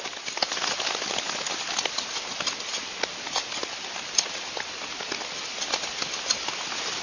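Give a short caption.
Cold Steel shovel blade digging and scraping through soil and coarse sandstone, a busy run of short scrapes, chops and knocks, as an air channel is cut into a Dakota fire pit.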